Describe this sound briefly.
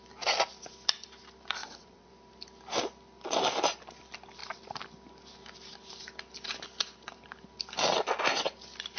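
Close-miked mouth sounds of eating braised beef bone marrow: wet chewing and sucking, marrow slurped from the hollow bone, coming in irregular bursts with pauses between.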